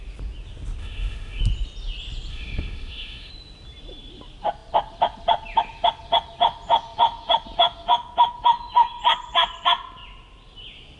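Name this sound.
turkey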